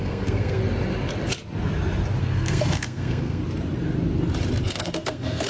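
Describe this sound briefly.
Cordless impact driver with a socket running a bolt on the motorcycle frame.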